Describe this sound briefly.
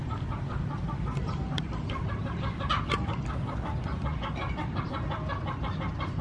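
Chickens clucking, short clucks scattered throughout, over a steady low rumble.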